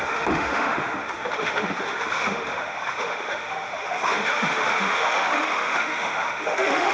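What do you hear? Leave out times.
Sea water splashing and rushing around a Perception Scooter kayak as it is paddled along a rocky shore, heard through a camcorder's waterproof housing.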